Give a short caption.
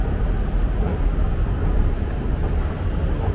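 Moving escalator running with a steady low rumble.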